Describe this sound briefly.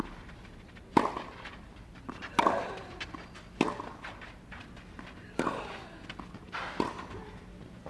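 Tennis rally on a clay court.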